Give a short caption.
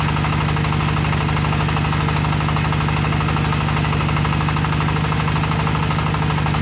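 25 hp diesel engine of a small hydraulic water well drilling rig running steadily at a constant speed.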